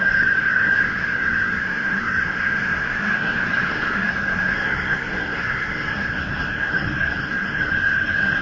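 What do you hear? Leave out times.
Kawasaki Ninja 300's parallel-twin engine running under way at a steady cruise, heard from the rider's helmet with a steady rushing noise.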